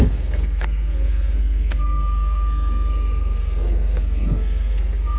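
Jaguar XK8's engine idling, heard from inside the cabin as a steady low hum, with a sharp knock right at the start. A steady high warning tone from the car sounds twice, each time for over a second.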